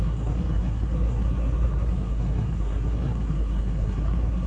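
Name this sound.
motorcycle engine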